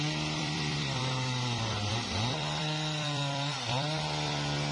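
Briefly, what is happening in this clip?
Husqvarna 395XP chainsaw's 94 cc two-stroke engine running at high revs as it rips lengthwise along a sengon log. The pitch dips briefly again and again as the chain loads up in the cut.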